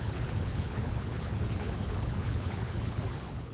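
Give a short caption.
Recorded rain: a steady hiss of rainfall over a low rumble.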